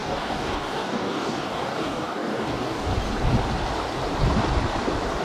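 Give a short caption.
Shallow stream running over a stony riffle, a steady rush of water.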